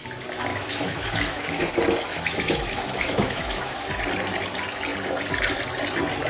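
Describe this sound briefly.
Bath water running and splashing steadily, with a few brief louder splashes.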